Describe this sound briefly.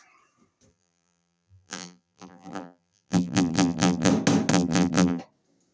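Rapid hammer blows on a steel breaker panel enclosure.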